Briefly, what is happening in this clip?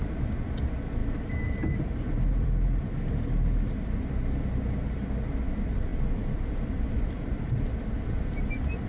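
Car driving slowly along a street: a steady low rumble of engine and tyres on the road, swelling and easing a little as it goes.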